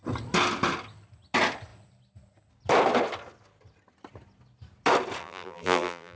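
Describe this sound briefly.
Bricks clattering against one another as they are tossed down one after another: about a dozen sharp knocks, often in pairs, each with a short ringing decay.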